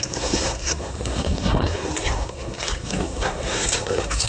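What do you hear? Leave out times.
A person biting and chewing fried snack food close to the microphone: crunching and many small irregular mouth clicks and crackles.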